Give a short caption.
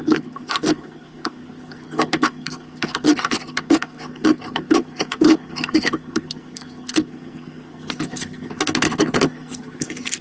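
Spokeshave cutting walnut in repeated short shaving strokes, coming in quick scraping bursts with short pauses between.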